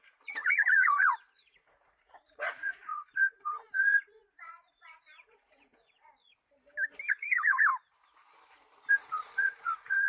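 Black-naped oriole whistling. There are two bursts of quick up-and-down gliding notes, about half a second in and again around seven and a half seconds in, each followed by a string of short, level fluty notes.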